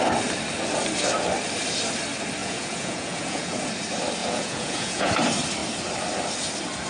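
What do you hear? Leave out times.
BR Standard Class 4 2-6-0 steam locomotive No. 76084 drawing into the platform, with a steady loud hiss of escaping steam and running noise.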